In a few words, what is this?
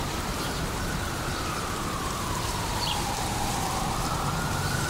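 siren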